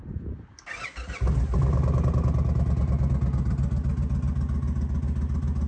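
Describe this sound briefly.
Indian Challenger's Stage 2-cammed V-twin.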